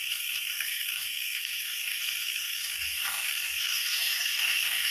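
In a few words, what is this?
frying pan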